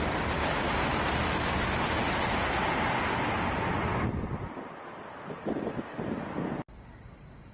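N700 series Shinkansen passing through the station at high speed without stopping: a loud, steady rush of air and running noise that stops abruptly about four seconds in as the train clears. Gusts of wake wind on the microphone follow before the sound cuts to a much quieter background.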